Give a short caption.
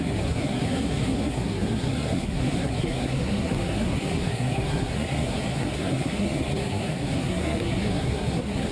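Mosquito NRG powered hang-glider harness's small two-stroke engine and propeller droning steadily in flight, mixed with wind rushing past the microphone.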